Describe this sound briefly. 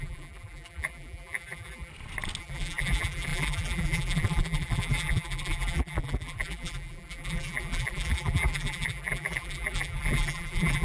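Mountain bike clattering down a rough dirt trail: many irregular sharp clicks and knocks from the bike rattling over bumps, over a low rumble of tyres on dirt.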